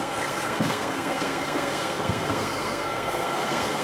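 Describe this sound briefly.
Meeting-room room tone: a steady hum with a thin, faint whine held throughout, and scattered small knocks and rustles of people shifting at the table.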